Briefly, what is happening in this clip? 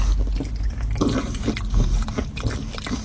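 French bulldog gnawing on a twisted chew stick: irregular crunching and clicking bites with wet chewing between them.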